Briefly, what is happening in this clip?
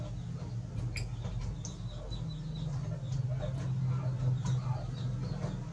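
Soft splashing and lapping of water in a plastic tub as a young monkey paddles and drinks.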